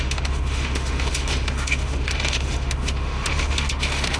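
Road and engine rumble inside a moving vehicle's cabin, steady and low, with frequent small clicks and rattles on top.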